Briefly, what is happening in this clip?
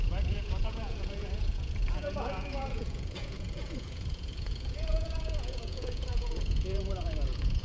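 Wind buffeting the microphone of a camera riding on a moving road bicycle, a steady low rumble. Faint talk from nearby riders comes through now and then.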